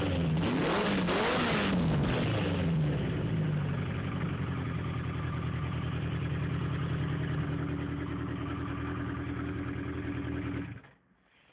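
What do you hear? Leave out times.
Yamaha XJ650 inline-four motorcycle engine being started: a short first crank.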